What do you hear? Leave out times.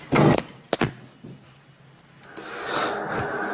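A window being opened: a loud clunk and a couple of quick clicks from the latch and frame.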